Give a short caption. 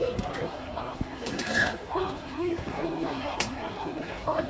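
Several people talking at once, indistinct overlapping chatter with no words standing out, with a few short sharp knocks or claps.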